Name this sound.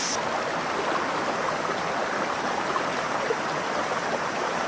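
ambience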